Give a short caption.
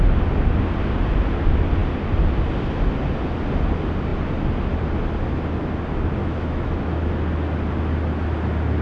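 Heavy ocean surf breaking, a continuous rush of whitewater, with a low rumble of wind on the microphone.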